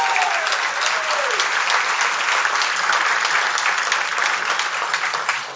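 Audience applauding, many people clapping at once; the applause dies away near the end.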